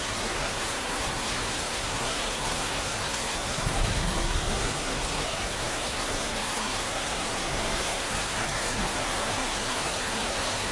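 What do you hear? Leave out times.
Steady rain falling in an even hiss.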